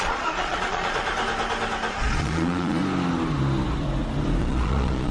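1989 BMW E30's engine being cranked by the starter, catching about two seconds in, revving up briefly and settling into a steady idle. It is the car's first start in about a year.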